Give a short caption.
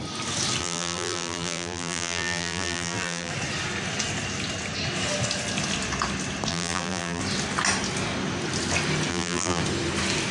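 Wet gram-flour batter with sliced onion squelching and slapping as a hand kneads it in a plastic bowl.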